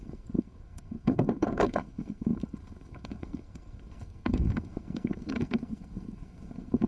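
Pepper pulp being pushed and scraped through a fine kitchen sieve, with irregular taps and knocks. The strokes come in clusters, loudest about one and a half seconds in and again a few seconds later.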